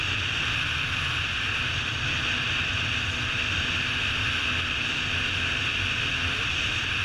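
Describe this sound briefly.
Dirt bike engine running at a steady cruising pace, heard through heavy wind noise on a helmet camera. The engine note drops away briefly and picks back up a few times.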